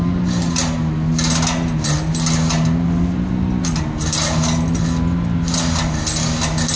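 An engine running steadily, its pitch stepping down slightly twice, with repeated bursts of hiss and crackle over it.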